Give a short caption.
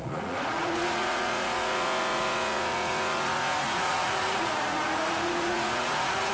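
Car engine at full throttle in a long dyno pull.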